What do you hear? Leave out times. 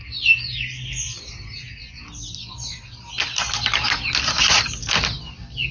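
Metal spoons clicking and scraping in stainless steel bowls.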